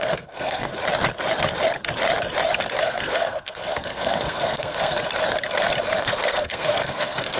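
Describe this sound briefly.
Improvised turning rig running, a metal sleeve spinning against a cutting tool that shaves it down: a steady motor drone with rapid, fine scraping chatter from the cut.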